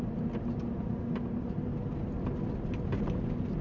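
Scania 113 truck's 11-litre straight-six diesel engine running steadily while driving, with road and tyre rumble, heard from inside the cab as a steady low drone.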